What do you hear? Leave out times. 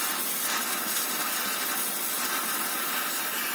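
Gas welding torch flame hissing steadily as it welds a vehicle's exhaust silencer (muffler) with a filler rod.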